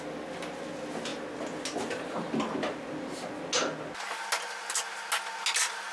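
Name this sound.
spray gun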